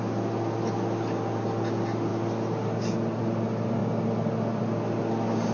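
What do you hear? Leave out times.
Steady jet aircraft cabin noise heard from inside the cabin: an even hum with several constant low tones over a wash of air noise, with a few faint clicks.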